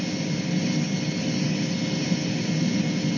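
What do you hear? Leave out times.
Steady radio hiss and low rumble of the Apollo 11 air-to-ground communications loop between transmissions.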